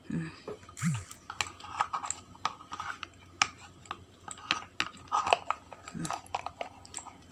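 Crunchy chewing of raw carrot: a string of short, crisp crunches and clicks, irregular and on and off throughout.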